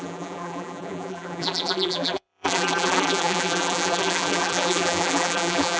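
A small bird chirps a quick run of high notes, then a steady hiss of water spraying from a leaking hose fitting on a fire hydrant.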